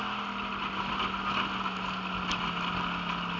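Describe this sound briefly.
Wissota Pure Stock race car's V8 engine under racing throttle, heard from inside the cockpit.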